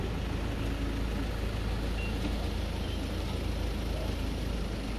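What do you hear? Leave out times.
Street noise with traffic: a steady low rumble under an even hiss.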